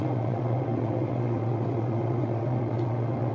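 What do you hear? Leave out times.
Steady low background hum with a faint hiss, and no distinct event apart from a couple of very faint soft clicks.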